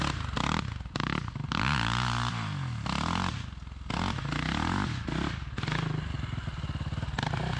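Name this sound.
quad engine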